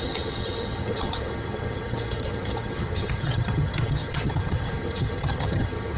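Computer keyboard typing: scattered key clicks, coming quicker from about halfway through as a command is typed.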